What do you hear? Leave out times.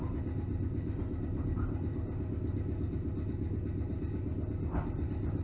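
Electric train standing at a station platform, its onboard equipment humming steadily in the carriage.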